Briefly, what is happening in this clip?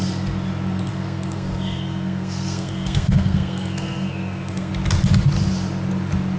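Computer keyboard and mouse clicks.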